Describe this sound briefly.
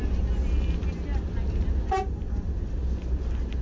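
Steady low engine and road rumble heard from inside a vehicle driving down a winding mountain road.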